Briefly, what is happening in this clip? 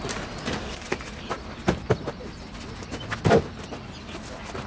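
Broken chunks of old concrete path being tossed onto a trailer load of concrete slabs.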